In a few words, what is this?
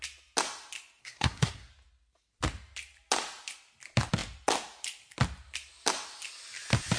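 knocks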